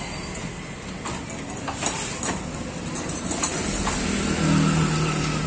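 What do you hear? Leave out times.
A steady mechanical hum throughout.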